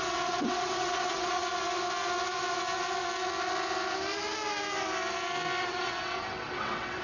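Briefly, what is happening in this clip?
Parrot Bebop Drone quadcopter's propellers whining steadily over a hiss as it descends in its automatic low-battery landing.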